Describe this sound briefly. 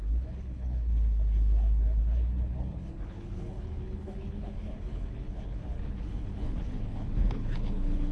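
1959 Chevrolet Bel Air's engine running while driving, heard from inside the car with a deep rumble throughout.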